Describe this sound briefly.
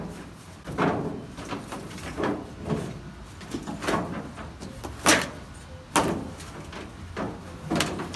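Plastic drop-in bed liner being pried up and pulled out of a pickup bed: irregular knocks, thuds and scraping of the stiff plastic against the bed.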